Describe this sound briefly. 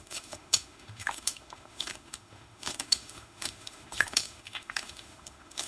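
Clear slime with a crisp outer skin and foam beads mixed in, squeezed and pressed by hand.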